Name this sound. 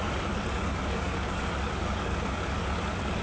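vehicle engine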